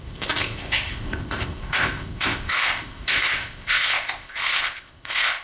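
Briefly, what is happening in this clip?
3D-printed plastic gear parts clicking and tapping against each other and the printed page as they are handled and fitted together.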